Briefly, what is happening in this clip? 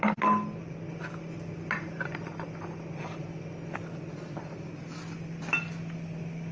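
Kitchenware clinking against a metal pot of milk.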